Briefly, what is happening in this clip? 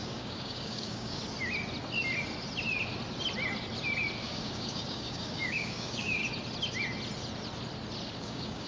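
Songbirds singing in a morning chorus.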